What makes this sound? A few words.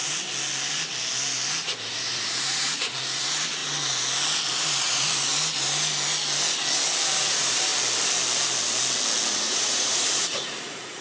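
tractor engine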